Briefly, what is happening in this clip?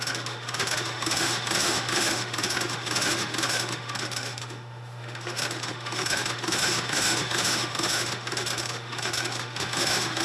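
A knife slicing and scraping through the stitching and layers of a leather boot sole as the old sole is cut away, in uneven strokes over a low steady hum.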